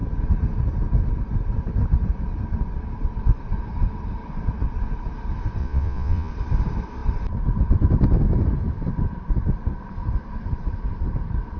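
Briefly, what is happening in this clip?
ALn 668 diesel railcar under way, heard from on board.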